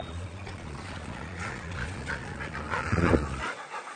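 A dog panting, with a louder breathy burst a little after two and a half seconds in.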